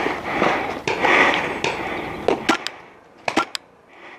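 Paintball markers firing: two quick bursts of three sharp pops about a second apart, after a couple of seconds of rustling movement noise.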